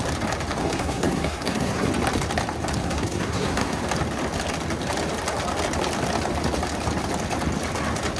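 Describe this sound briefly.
A fishing boat's engine running steadily under a constant wash of noise.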